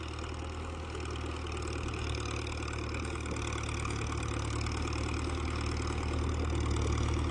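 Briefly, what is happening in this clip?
Ford farm tractor's diesel engine running steadily as the tractor drives through mud on cage wheels, growing louder as it comes closer.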